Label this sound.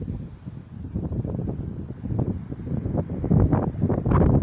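wind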